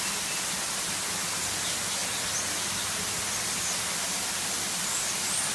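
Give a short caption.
Steady rushing background noise with a low hum, over which small birds give scattered short, high chirps and whistles.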